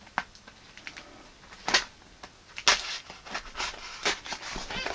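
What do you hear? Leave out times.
A blade cutting through the tape and flaps of a sturdy cardboard shipping box, with irregular scrapes, clicks and rustles of the cardboard.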